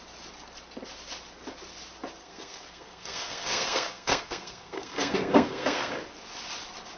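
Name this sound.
plastic bag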